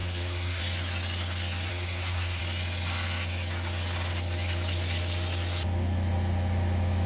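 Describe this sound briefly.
Upholstery extractor running: a steady low motor hum with a hiss of spray and suction as the wand is worked over a cloth car seat. The sound shifts in tone several times as the wand moves over the fabric.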